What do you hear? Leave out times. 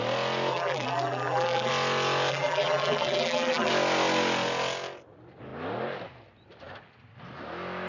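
Off-road race trucks' engines revving hard through a dirt turn, one truck after another.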